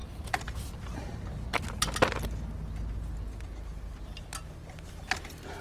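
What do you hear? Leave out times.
Metal hand trowel digging in stony soil: scattered scrapes and sharp clinks as the blade hits small stones.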